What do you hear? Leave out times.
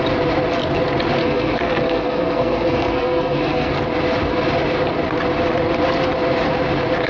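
Steady machine hum with a constant pitched tone, with a few faint clicks here and there.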